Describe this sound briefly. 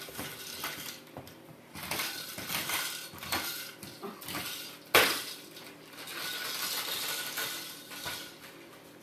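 A toddler's plastic push-along toy rattling and clattering as it is rolled over a laminate floor.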